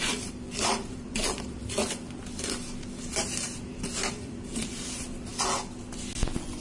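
Wooden spatula scraping and stirring through gram flour and powdered sugar in a metal pan, in repeated strokes a little under two a second.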